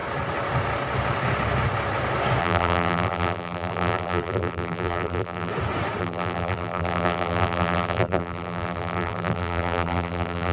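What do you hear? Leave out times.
Caterpillar C7 diesel engine of a Freightliner M2 roll-off truck running steadily.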